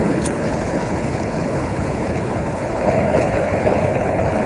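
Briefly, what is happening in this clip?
Electric blower and propane burner of a homemade foundry furnace running with a steady rushing noise.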